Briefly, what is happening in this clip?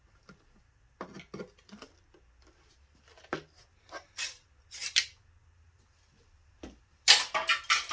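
Sharp metallic clicks and clatter of bolts and hand tools being handled while the valve covers are unbolted from a VQ35DE V6 engine.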